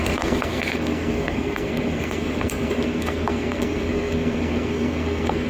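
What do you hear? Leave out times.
A small package being fumbled open one-handed.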